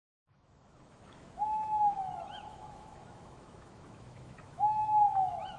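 An owl hooting twice, about three seconds apart: each call is a single drawn-out hoot that droops in pitch at its end. Faint chirps of small birds are heard behind.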